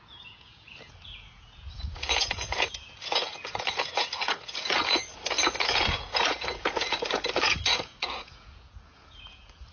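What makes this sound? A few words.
transmission parts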